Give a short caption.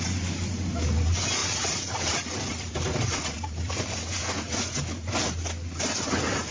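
Excavator engine running steadily under hydraulic load while its car-dismantling shear tears into a scrapped car body, with frequent metal clanks and crunches. There are several stretches of high-pitched scraping and tearing of sheet metal.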